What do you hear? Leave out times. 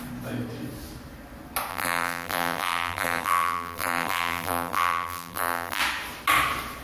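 Table tennis rally.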